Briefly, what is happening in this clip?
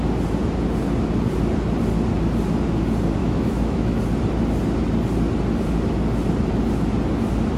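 Burmeister & Wain B&W 2000 eight-cylinder, double-acting two-stroke diesel engine running steadily: a loud, dense rumble with an even, regular beat.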